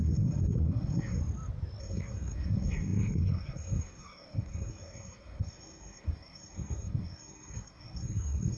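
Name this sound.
insect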